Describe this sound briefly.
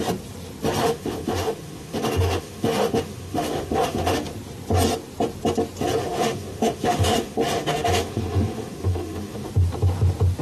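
Felt-tip marker strokes scratching on paper as letters are drawn, in short quick runs.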